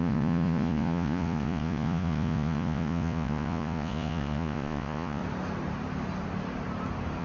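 Busy road traffic with a steady low engine drone that fades out about halfway through.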